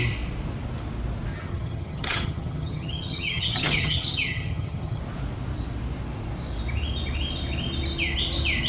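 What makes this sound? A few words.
songbird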